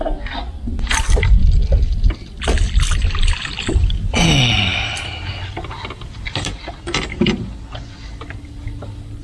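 Water splashing and knocking as a hooked crappie is landed into the boat, loudest in the first half. Scattered clicks follow, with a faint steady hum near the end.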